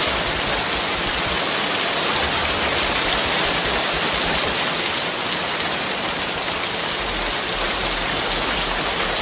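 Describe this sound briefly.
Steady rain sound used as the masking track of a subliminal audio, an even hiss with a faint low rumble that comes and goes.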